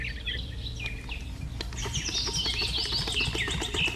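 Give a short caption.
Small single-cylinder stationary diesel engine starting after hand-cranking.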